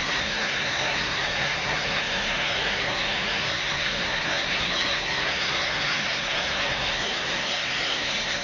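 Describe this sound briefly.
Band sawmill running steadily, its blade cutting lengthwise through a block of teak.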